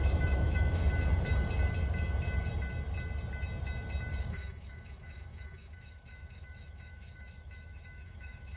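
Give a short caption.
CSX freight diesel locomotives working a local train.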